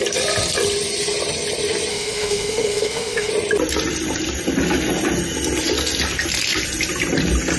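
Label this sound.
water tap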